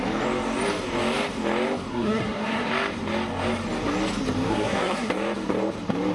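G-body car doing a smoky burnout and donuts: the engine revs rise and fall over and over, with the hiss of spinning tyres under it.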